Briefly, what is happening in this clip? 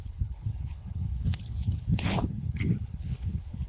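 Wind buffeting the microphone in irregular low gusts, over a steady high insect drone.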